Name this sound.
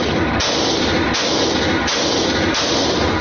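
gunshot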